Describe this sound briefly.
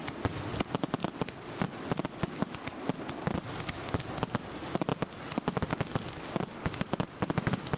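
Fireworks display in a dense, continuous barrage.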